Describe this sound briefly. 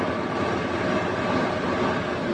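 Mobile crane's diesel engine running at raised revs.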